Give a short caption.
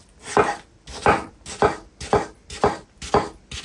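Knife cutting a cucumber into chunks on a bamboo cutting board.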